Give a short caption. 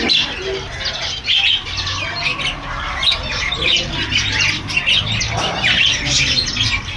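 A flock of caged budgerigars chattering: many short, high chirps and squawks in quick, irregular succession.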